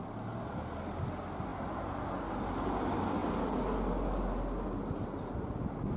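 A car driving past on the street, its engine and tyre noise swelling to its loudest about three to four seconds in and then fading. A few low bumps come near the end.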